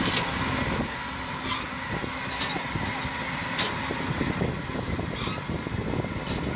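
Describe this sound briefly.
Engine of a small tracked rice transporter running steadily as it crawls down a bank onto a steel barge, with scattered sharp metallic knocks.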